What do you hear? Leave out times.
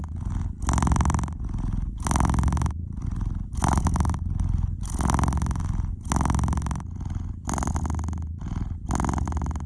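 Domestic cat purring steadily.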